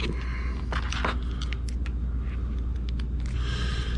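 Scattered small clicks and light scraping from handling a disassembled hobby servo's case and parts and prying at it with a screwdriver, over a steady low hum.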